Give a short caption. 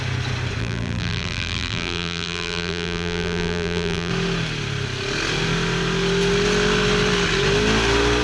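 Side-by-side UTV engine running under way on a dirt trail, its pitch dropping and climbing back several times as the throttle is eased off and reapplied.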